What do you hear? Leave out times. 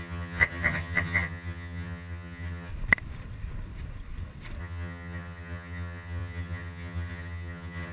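Bicycle tyres rumbling over brick paving, with wind buffeting the microphone of a chest-mounted action camera. Sharp clicks and rattles from the bike come a few times.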